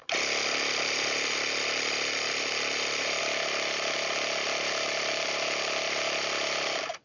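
12 V portable air compressor (tire inflator) switched on, running steadily for about seven seconds, then switched off. It runs kind of slow because it is powered from a jump-starter pack that needs charging. It now makes air again, its loose head bolts tightened.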